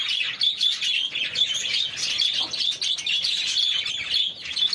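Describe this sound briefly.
A flock of budgerigars chattering, a dense, continuous high twittering and chirping.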